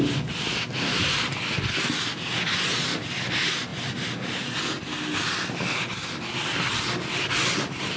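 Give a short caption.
Whiteboard duster rubbing over a whiteboard in repeated back-and-forth strokes, erasing marker writing.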